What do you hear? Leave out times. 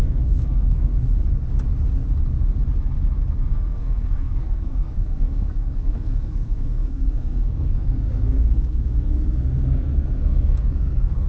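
Steady low rumble of a car being driven: engine and road noise.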